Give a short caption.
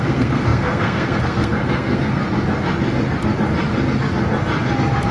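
Trackless mall ride-on train running steadily along a smooth floor: a continuous low rumble from its wheels and drive, with no breaks or changes.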